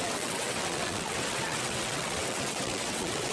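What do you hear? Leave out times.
Steady, even rush of a waterfall pouring into a pool.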